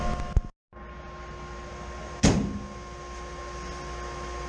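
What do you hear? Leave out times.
Bead blast cabinet at work on two-stroke engine cases.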